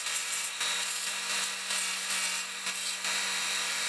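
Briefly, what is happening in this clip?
A handheld power tool running and cutting away material.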